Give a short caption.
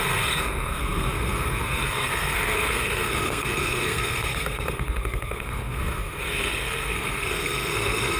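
Wind rushing and buffeting over the camera microphone in speed-wing flight, a steady noisy rush with a low rumble that swells and eases in gusts.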